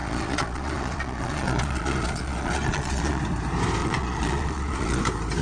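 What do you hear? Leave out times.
Tractor engine running steadily while pulling a New Holland small square baler through straw, with repeated knocks from the baler as it works.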